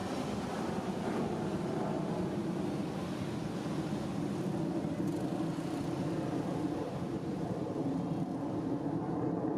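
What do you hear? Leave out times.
A steady rushing roar of jet engines.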